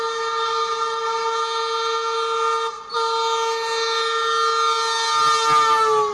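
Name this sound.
train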